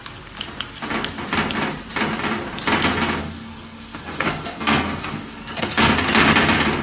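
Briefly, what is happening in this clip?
Methi pakoda, gram-flour fritters, deep-frying in hot oil in a cast-iron kadai, sizzling in surges as a steel spoon turns them over. There are sharp clinks of the spoon against the pan.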